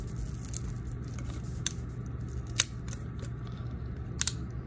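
Small sharp clicks and taps of a metal opening tool and tweezers against an iPod Video's metal back plate as its battery is pried up off its adhesive: about four clicks, the loudest nearly three seconds in and two close together about four and a half seconds in, over a steady low hum.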